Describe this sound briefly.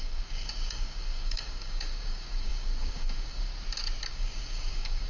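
Light metallic clicks and taps, a few in quick pairs, as a metal spirit level and hands shift against a chimney pipe and its galvanized steel roof support while it is set level, over a low steady rumble.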